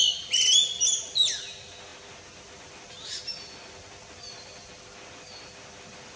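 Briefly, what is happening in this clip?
Common hill myna calling: loud, shrill whistles that sweep steeply downward in pitch.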